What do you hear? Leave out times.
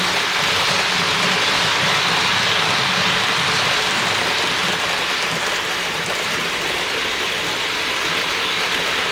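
HO-scale model trains running on the layout: a steady hissing rattle of small metal wheels rolling over the track, with the low hum of the locomotive motors underneath.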